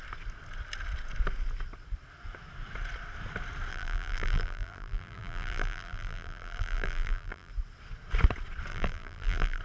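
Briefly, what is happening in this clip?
Wind rushing over an action camera's microphone and knobby tyres rumbling over a dirt jump trail as a mountain bike descends at speed, broken by sharp knocks and rattles from landings.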